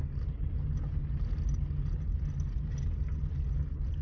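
Steady low rumble of a car driving in low gear on a gravel road, heard from inside the cabin: engine drone mixed with tyre noise.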